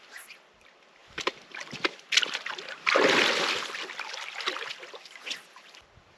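Shallow water sloshing and splashing around wading boots, preceded by a few sharp knocks, likely stones shifting underfoot. The splash starts suddenly about three seconds in, is the loudest sound, and fades over about two seconds.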